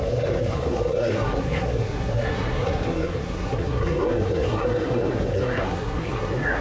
Ernst-Reuter-Platz, Monheim am Rhein, Deutschland - Monheim am Rhein - Ernst Reuter Platz
At Ernst Reuter Platz in Monheim am Rhein - the sound of the square near the small playground - children runnining around and making noises
soundmap nrw - topographic field recordings and social ambiences
Nordrhein-Westfalen, Deutschland, 16 July 2022, ~16:00